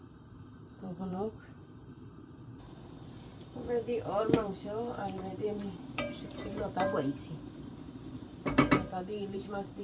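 Wooden spoon stirring curry in a cooking pot, clattering and scraping against the pot, with a few sharp knocks just before the end that are the loudest sounds.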